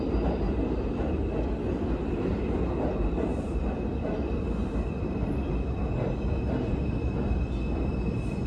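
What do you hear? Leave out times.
New York City subway train pulling into an underground station, its cars rumbling past along the platform as it slows, with a steady high wheel squeal over the running noise.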